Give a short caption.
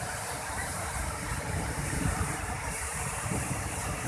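Floodwater overflowing a dam's steel crest gates and falling down the spillway: a steady rush of water with an uneven low rumble.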